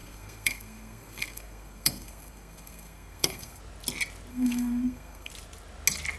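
A fork clinking and scraping against a plate while stirring chopped boiled eggs into pasta and cottage cheese: a handful of sharp, separate clicks. A short low hum comes about two-thirds of the way through.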